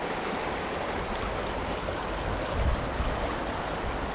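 Shallow mountain trout river running over a rocky riffle: a steady rush of water.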